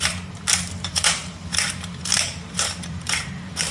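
Hand pepper mill grinding black pepper, its ratcheting crunch coming in short twists about twice a second.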